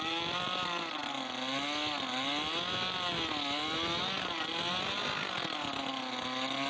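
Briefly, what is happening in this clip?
Small petrol engine driving a 6 cm four-blade propeller on a shaft in shallow water.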